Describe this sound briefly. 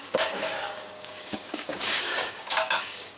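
Scattered clinks and scrapes of a breaker bar and socket worked on a rear brake caliper bracket bolt, mixed with brief rustling, coming at irregular times.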